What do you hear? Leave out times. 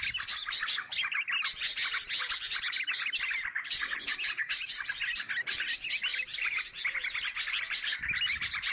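Dense, unbroken chorus of bulbul chatter, yellow-vented bulbuls and sooty-headed bulbuls calling over one another in quick, overlapping chirps. It is a lure recording for trapping these birds.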